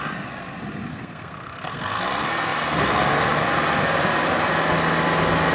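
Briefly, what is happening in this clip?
Diesel tractor engines running in mud, across several clips.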